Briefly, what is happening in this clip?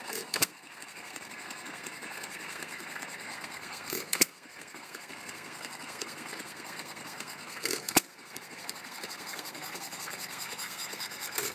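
John Deere 1.5 hp single-cylinder hit-and-miss engine running unloaded.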